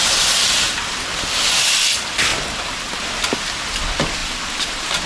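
Woven plastic sacks being dragged and handled: two long rustling scrapes, the second building and cutting off sharply about two seconds in, then a few light knocks.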